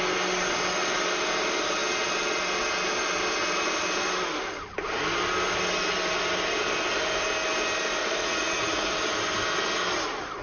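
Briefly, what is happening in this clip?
Battery-powered Stihl chainsaw cutting into a wooden carving block, running with a steady motor whine.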